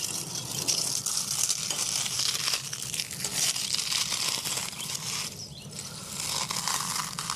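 Carbonized marshmallow pie (charred cookie and marshmallow turned to brittle charcoal) crushed in bare hands: a dense, crackling crunch as the pieces break and crumble, with a short lull about five and a half seconds in.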